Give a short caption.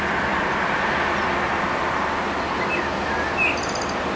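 Steady low drone of a passing Rhine tank barge's diesel engine.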